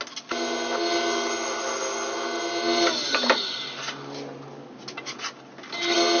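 Wood lathe motor switched on about half a second in and running with a steady whine. It is switched off near the middle and its pitch falls as it spins down. A few light knocks follow as the tool rest is repositioned, and the lathe starts up again near the end.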